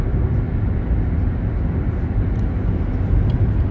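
Inside a moving car's cabin: a steady low rumble of engine and tyres on an asphalt road.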